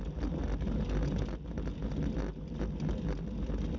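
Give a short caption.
Steady, loud wind rushing over the microphone of a camera on a road bicycle being ridden at speed, buffeting unevenly throughout.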